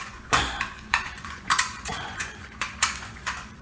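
Sharp plastic clicks and clacks, about half a dozen spaced roughly half a second apart, as the toy bullet train's plastic body is handled against its plastic track.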